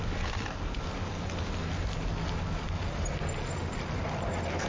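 Bicycle rolling on wet pavement: a steady rumble of tyres and road, with wind on the microphone and a few small clicks and rattles.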